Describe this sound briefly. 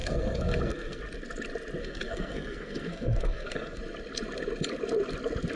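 Muffled underwater water noise picked up by a submerged camera: a steady low rushing sound with scattered faint clicks.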